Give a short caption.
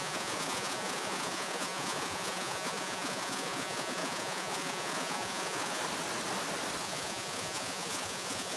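Mountain stream rushing over rock ledges and small cascades: a steady rush of water.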